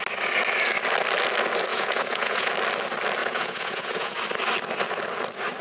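Jet noise from two Alpha Jet trainers, each with twin turbofan engines, flying a pass: a steady rushing sound that swells slightly between one and two seconds in.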